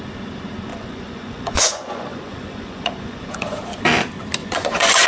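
Dry-fire of an AR-15 with a clear polymer lower receiver: one loud, sharp click as the trigger is pulled and the hammer falls, about one and a half seconds in. It is followed in the last couple of seconds by a quick run of smaller clicks and clacks as the rifle is handled.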